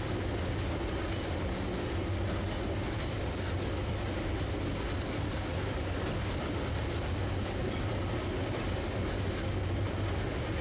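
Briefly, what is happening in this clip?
Container wagons of a long freight train rolling past close by, a steady loud rumble of steel wheels on the rails.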